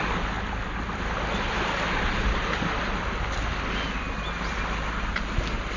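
Seaside ambience: a steady hiss of wind and small waves washing on a sandy beach, with a single light click about five seconds in.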